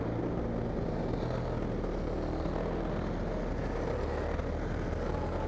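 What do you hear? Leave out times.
Honda CBR sport motorcycle's engine heard from the rider's seat while cruising, its pitch rising and falling with throttle and gear changes.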